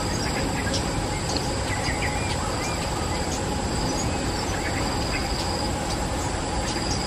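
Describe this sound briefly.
Steady chorus of insects.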